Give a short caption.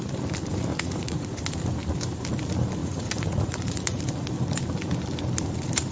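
Log fire crackling in a fireplace: a steady low rumble of flames under scattered, irregular sharp pops and snaps.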